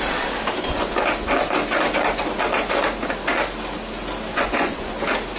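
Scissors cutting through the taped seam of a cardboard shipping box: a run of faint, short, scratchy cutting strokes.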